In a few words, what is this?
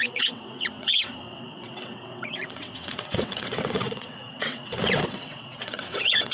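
budgerigar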